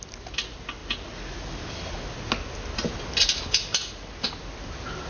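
Scattered taps and clinks on the hollow metal tube frame of a dining chair, with a quick cluster of knocks about three and a half seconds in, over a low steady rumble.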